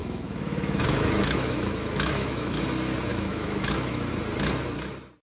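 Predator 224 single-cylinder four-stroke engine on a mini bike running steadily, with a few brief sharp ticks over it. The sound stops abruptly near the end.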